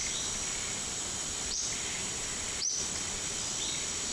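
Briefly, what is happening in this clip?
Outdoor ambience: a steady, high-pitched insect drone.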